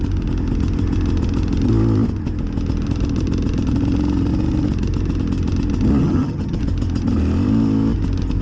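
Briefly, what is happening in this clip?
Two-stroke Gas Gas enduro motorcycle engine heard from the bike itself while riding a dirt track at low to middling revs, the pitch rising and falling with the throttle.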